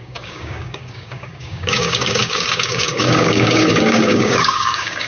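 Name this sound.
water tap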